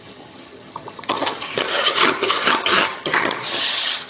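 Hands scraping and sweeping loose Delft clay across a workbench, with the metal casting frame knocking and sliding on the bench in quick, irregular scrapes and clinks that start about a second in.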